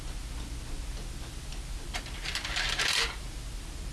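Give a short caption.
Plastic Lego bricks clicking and clattering as they are handled and pressed together on a wooden tabletop: scattered light clicks.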